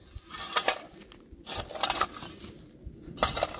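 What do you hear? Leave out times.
Hard objects being handled.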